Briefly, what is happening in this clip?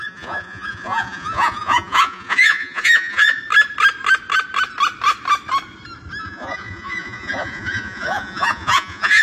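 Red-legged seriema singing.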